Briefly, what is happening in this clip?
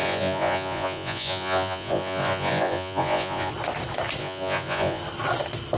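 Wooden spoon stirring thick ham béchamel in a stainless steel pot, with irregular soft knocks and scrapes against the pot throughout.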